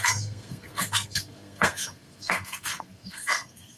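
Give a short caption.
Kitchen knife knocking on a wooden cutting board while raw chicken breast is cut off the bone.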